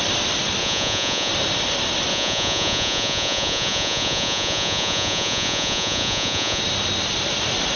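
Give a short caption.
Homemade turbojet built from a Cummins VT-50 diesel turbocharger running steadily: a loud, even rush of air and exhaust with a high-pitched turbine whine.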